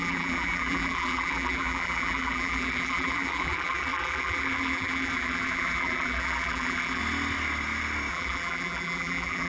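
ATV engine running steadily on a rough rocky trail, with a couple of brief sharp knocks about three and four and a half seconds in.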